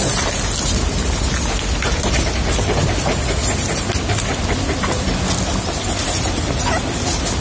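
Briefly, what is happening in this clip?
Newborn Spitz puppies giving a couple of short, faint squeaks.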